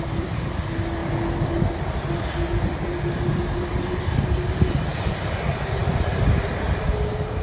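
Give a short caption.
Jet engines of a twin-engine widebody airliner running as it rolls along the runway after landing. The noise is loud and steady.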